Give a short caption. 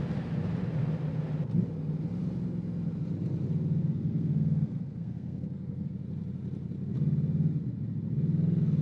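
Honda VFR800 VTEC's V4 engine through a loud, patched-up exhaust held together with scrap metal and jubilee clips. It runs steadily at low speed.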